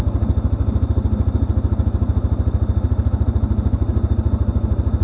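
A vehicle engine idling: a steady, rapid low throb at an even level.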